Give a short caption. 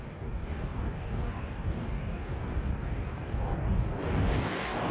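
Wind buffeting the camera microphone, a steady rushing that swells and eases.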